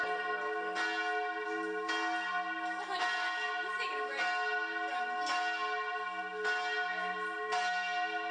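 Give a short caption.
Church bells pealing continuously.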